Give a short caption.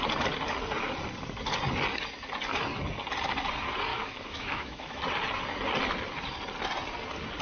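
Mountain bike riding down a rocky enduro singletrack: tyres rumbling over rocks and roots, with the chain and frame rattling and clicking throughout.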